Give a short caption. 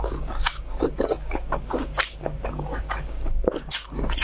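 Close-miked chewing and biting of pan-fried dumplings: wet mouth clicks and smacks in an irregular stream, over a steady low hum.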